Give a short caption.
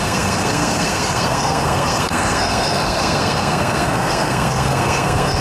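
Open-air ambience: small birds chirping and trilling over a steady background hiss.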